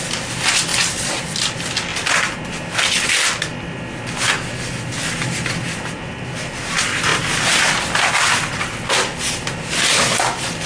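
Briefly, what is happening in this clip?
Parchment paper rustling and crinkling as it is handled and spread out on the counter.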